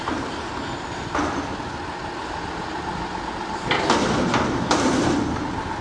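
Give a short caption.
Front-loader garbage truck with a New Way Mammoth body emptying a dumpster: engine and hydraulics running with clanks and bangs as the raised container is dumped.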